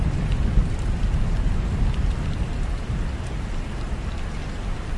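Steady rain with scattered drop ticks and a low rumble of thunder dying away, the whole slowly fading.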